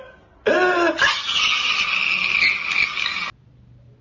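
A man's loud, harsh wailing from a crying-meme clip. It starts with a voice-like cry and breaks into a rough, noisy howl, then cuts off suddenly about three and a half seconds in.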